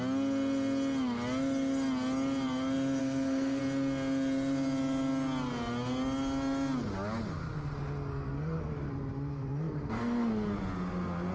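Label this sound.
snowmobile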